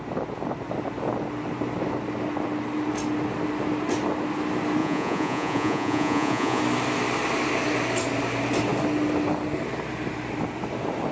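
MRT300-series diesel railcar pulling away from the platform, its engine running under load with a steady hum. The sound grows louder as the car passes close by and eases off near the end. A few sharp clicks come in the middle stretch.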